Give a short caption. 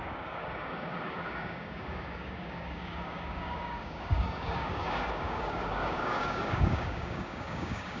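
Airbus A330-343 airliner with Rolls-Royce Trent 700 engines passing low on final approach at approach power: a steady jet engine noise with a faint whine.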